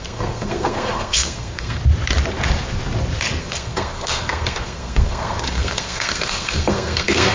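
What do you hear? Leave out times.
Sheets of paper being handled on a table: irregular rustles, taps and small clicks.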